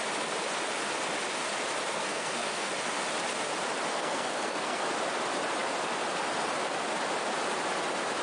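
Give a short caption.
Shallow mountain river rushing over boulders and cobbles in small rapids.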